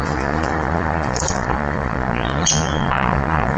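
A few faint, short, high bird chirps over a quiet outdoor background.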